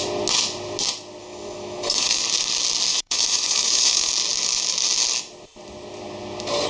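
Small wire-feed welder's arc: three short tack strikes in the first second, then a steady crackling bead for about three and a half seconds with one brief break, and another short strike near the end.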